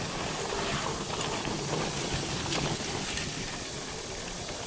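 Steady faint hiss of outdoor background and recording noise, with a few faint ticks scattered through it.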